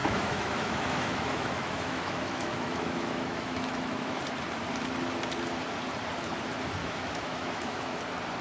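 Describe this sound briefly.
Steady rain during a windstorm, a continuous hiss.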